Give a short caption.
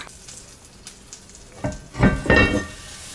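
Cooking utensils at work.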